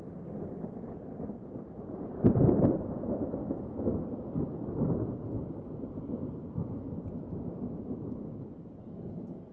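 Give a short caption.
Thunder rolling.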